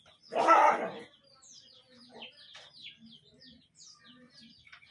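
A dog gives one loud bark about half a second in, lasting under a second. Small birds chirp repeatedly throughout.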